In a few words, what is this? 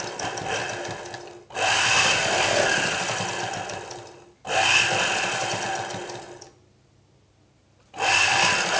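sewing machine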